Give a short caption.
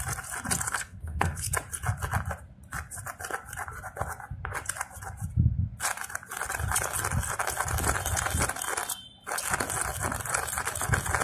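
Metal hammer rod pounding and crushing cumin seeds in a half coconut shell, grinding them to powder.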